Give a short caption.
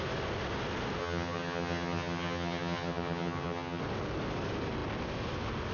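Sprint car's 305 cubic-inch V8 engine running hard at racing speed on a dirt oval, heard from the cockpit: loud and continuous, its pitch wavering as the throttle is worked.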